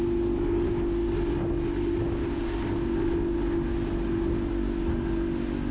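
Small boat's outboard motor running at a steady cruising speed, one even engine tone, with the rush of wind and wake.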